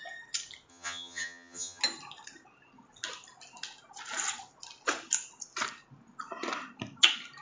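Wet chewing and lip-smacking of someone eating shell-on prawns with her hands: a string of short, sharp, irregular smacks and clicks.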